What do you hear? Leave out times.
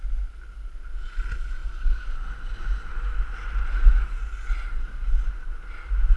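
Wind buffeting the microphone of a camera carried by a skier moving down a piste, with a steady thin whistle and the hiss of skis on snow that swells and fades with the turns.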